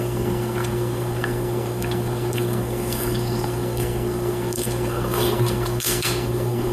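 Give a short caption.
A person chewing mussels dipped in butter sauce.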